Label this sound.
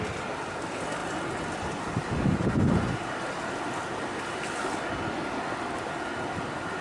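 ambient noise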